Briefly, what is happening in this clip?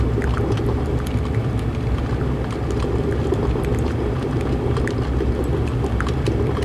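Black & Decker DCM6 single-cup drip coffee maker brewing: its 800-watt heater boils the water with a steady gurgling hiss while hot water runs and splashes from the brew basket, with no filter in it, into the mug.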